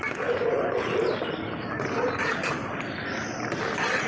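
A pot of rice at a rolling boil, with a sharp knock about a quarter second in and a few lighter taps later, as salt is added and the pot is worked with a spoon. Birds chirp in the background.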